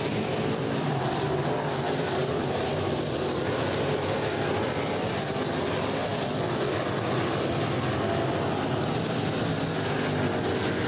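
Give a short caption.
A field of open-wheel dirt-track race cars running laps, their engines loud and continuous as the pack circles the oval.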